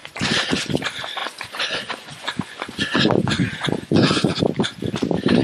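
Several runners' footfalls on pavement in a quick, irregular patter, recorded on a smartphone carried by someone running with them, with handling and rumbling noise on the microphone that is heavier towards the middle.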